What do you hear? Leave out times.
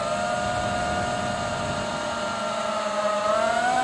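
FPV quadcopter's electric motors and propellers whining in flight.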